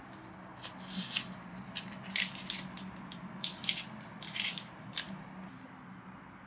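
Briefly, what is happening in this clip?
Parchment paper crinkling and rustling in short, irregular crackles as hands press and crimp pastry dough on it, over a faint low hum.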